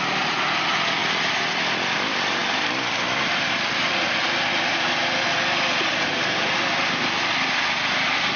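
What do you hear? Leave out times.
Stock Toro riding lawn mower's small engine running steadily as the mower is driven off-road over sand and through brush.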